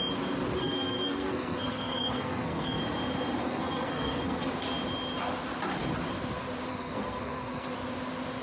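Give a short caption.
Car elevator doors closing under power.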